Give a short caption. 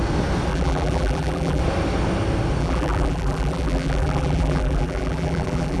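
A boat's engine running steadily, with a few steady tones in its rumble, under wind on the microphone and rough sea rushing along the hull.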